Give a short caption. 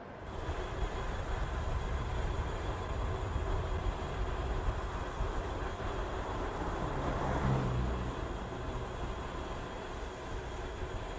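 Wind and tyre noise from a road bike moving at speed on tarmac.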